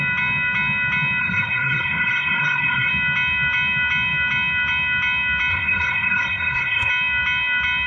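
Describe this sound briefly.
Grade-crossing warning bell ringing in rapid, even strokes throughout.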